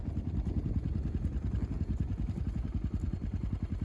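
Yamaha XT 600's air-cooled single-cylinder four-stroke engine idling steadily, with an even, rapid thudding of about a dozen beats a second.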